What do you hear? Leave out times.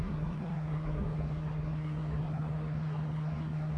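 Steady interior noise of a Bombardier Challenger 350 business jet in flight: the drone of its Honeywell HTF7350 turbofans and airflow, with a strong, constant low hum underneath.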